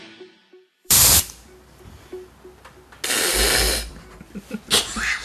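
Two short bursts of hissing noise, the first brief and loud, the second longer and softer, then a woman starting to laugh at the very end.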